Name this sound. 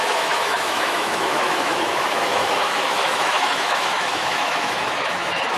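model train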